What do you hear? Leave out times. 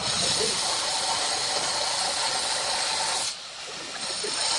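Handheld electric angle grinder with a stone grinding disc working wet granite, giving a steady high hissing grind.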